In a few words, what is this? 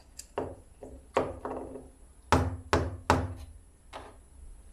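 light bulb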